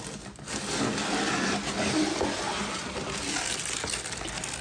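Cardboard mailer box being opened by hand: the lid and flaps scrape and rustle, with one sharp click about two and a half seconds in.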